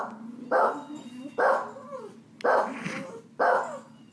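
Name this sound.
dog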